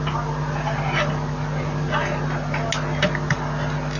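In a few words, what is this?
screwdriver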